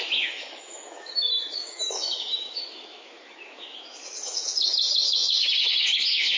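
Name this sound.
bird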